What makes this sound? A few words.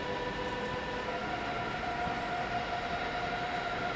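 electric locomotive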